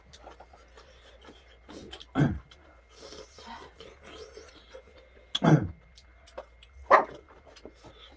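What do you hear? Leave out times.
People eating at a table.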